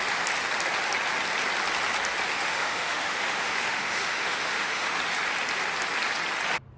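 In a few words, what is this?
applause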